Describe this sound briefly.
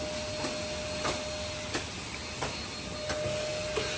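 Car-wash equipment running: a motor whine that rises as it starts up and settles to a steady pitch, over a continuous loud hiss, with scattered clicks and knocks.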